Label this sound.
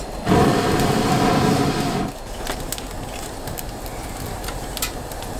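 campfire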